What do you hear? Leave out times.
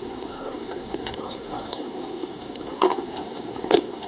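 A thin, brittle, layered stone slab being snapped and crumbled by hand, giving irregular sharp cracks and crackles with scattered louder snaps.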